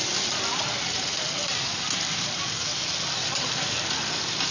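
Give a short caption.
Cubes of taro flour cake (bột chiên) sizzling steadily in hot oil on a wide flat pan. Metal spatulas clink and scrape against the pan a few times as the cubes are turned.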